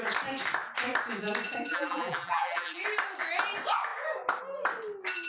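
A small audience clapping, with voices talking and calling out over it in a small room. The clapping is dense at first, thins out and dies away near the end.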